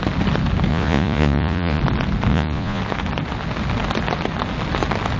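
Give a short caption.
Steady rain falling on a tarp overhead, many separate drops ticking on the fabric.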